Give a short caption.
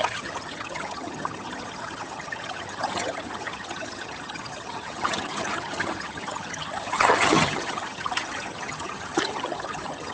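Stream water trickling, broken by several brief splashes.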